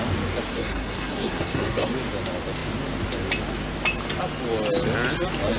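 Indistinct voices of several people talking in the background, with a few short sharp clicks, the loudest a little past the middle.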